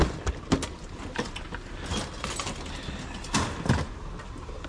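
Clanks, knocks and scrapes of sheet metal and plastic as an LG dishwasher is handled and pulled apart by hand, with a loud knock at the start, several more over the next two seconds, and another pair about three and a half seconds in.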